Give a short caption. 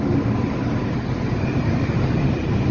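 City street traffic at night.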